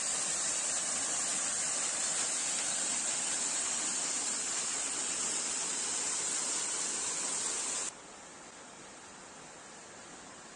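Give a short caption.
Steady rushing and splashing of mountain waterfalls.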